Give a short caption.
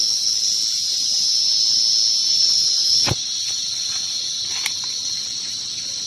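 Field crickets calling in a steady, high-pitched chorus.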